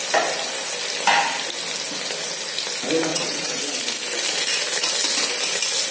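Sliced onions frying in hot oil in an aluminium pressure cooker: a steady hissing sizzle, with a few faint knocks, as they are fried toward golden brown for birista. Near the end a wire skimmer stirs them.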